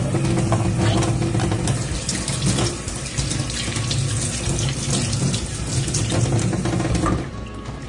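Kitchen tap running into a sink as garden eggs are washed, with small knocks of handling; the water shuts off about seven seconds in.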